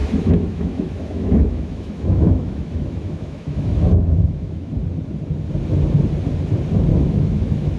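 Thunder rumbling in several low, rolling swells over the steady hiss of rain.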